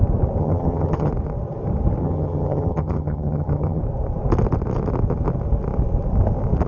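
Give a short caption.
Wind rushing over a bike-mounted camera's microphone while riding a road bike, with steady tyre rumble on asphalt. Scattered sharp clicks and rattles come from the bike going over road bumps.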